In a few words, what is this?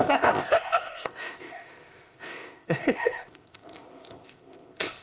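angle grinder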